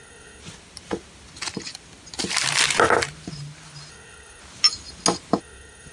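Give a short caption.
Small glass vials and plastic containers being handled on a table: scattered clinks and knocks.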